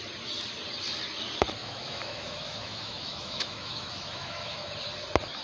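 Steady low outdoor background noise, broken by two sharp clicks about four seconds apart.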